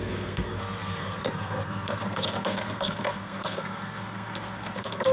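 Light, irregular clicks and taps of a metal fork against a ceramic bowl as donut holes are turned in a bowl of sugar glaze.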